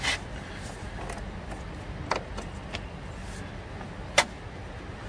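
A few sharp clicks and knocks from hands working a serpentine belt over the engine's pulleys, the loudest about four seconds in.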